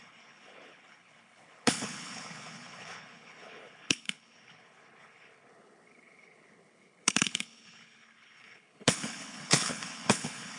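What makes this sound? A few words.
fireworks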